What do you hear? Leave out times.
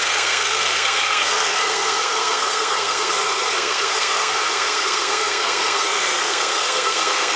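Steam locomotive standing at a platform with a steady hiss of escaping steam.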